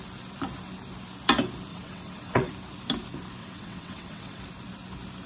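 Wooden spoon stirring ground beef, onions and tomatoes in a stainless steel pan, knocking against the pan five times at uneven intervals, over a steady sizzle of the meat frying without oil.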